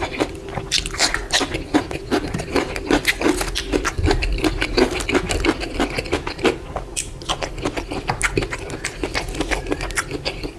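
Close-miked chewing, with many sharp crunches and wet clicks of a mouthful of crisp cucumber slice and curried rice being chewed.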